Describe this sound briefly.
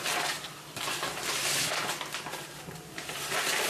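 Rustling and crinkling of a reusable shopping bag as a hand rummages through it and pulls out small boxed accessories, in several short bursts.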